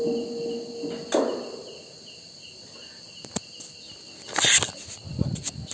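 The last held note of the call to prayer through the mosque loudspeaker cuts off about a second in. Steady chirring of crickets remains, broken by a few clicks and knocks, the loudest a short burst of noise about four and a half seconds in.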